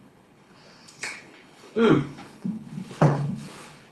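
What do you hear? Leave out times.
A man eating a breaded chicken bite: faint chewing and mouth clicks.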